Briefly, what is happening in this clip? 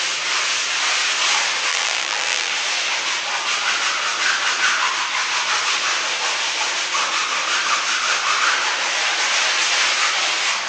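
A small hand scrub brush scrubbed back and forth over a wet, soapy rug, making a steady, continuous scrubbing of quick strokes.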